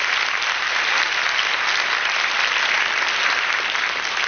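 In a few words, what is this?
audience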